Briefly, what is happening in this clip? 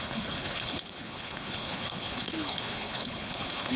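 Log fire burning in a steel campfire ring, a steady hiss with scattered sharp pops and crackles.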